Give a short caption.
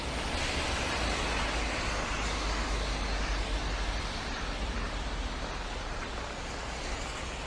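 Steady rain on a city street with road traffic.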